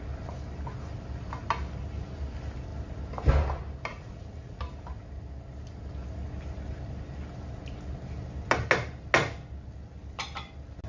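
Wooden spatula stirring and turning chicken pieces in a non-stick wok, knocking and scraping against the pan, over a low sizzle of the chicken cooking in soy sauce. The loudest knock comes just before three and a half seconds in, with a quick cluster of knocks around nine to ten seconds.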